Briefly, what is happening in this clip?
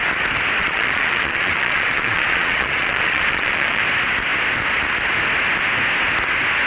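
Steady radio static: the loud, even hiss of the open air-to-ground radio channel from the Mercury capsule, thin and midrange-heavy, with no voice on it.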